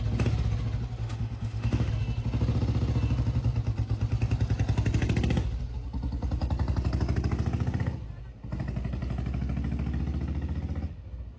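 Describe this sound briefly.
A 50-year-old Royal Enfield Bullet 350's single-cylinder four-stroke engine being ridden past, with the loud, slow 'dug dug' exhaust beat of the old Bullet.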